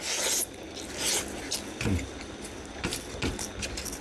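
Close-up eating sounds: a mouthful of rice and fried egg being chewed, with scattered wet clicks and small scrapes.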